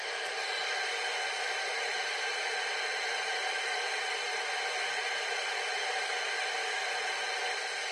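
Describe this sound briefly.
Alba CBH2 handheld FM CB radio's speaker giving out a loud, steady rush of receiver hiss with the squelch opened, as its channels are stepped through and no station comes in.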